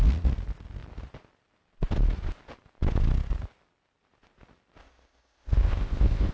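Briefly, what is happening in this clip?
Soundtrack of an experimental handmade film.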